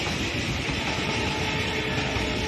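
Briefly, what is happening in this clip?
Fully loaded double-stack container wagons of a freight train rolling past: a steady noise of steel wheels running on the rails.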